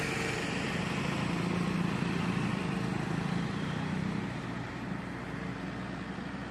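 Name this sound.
tractor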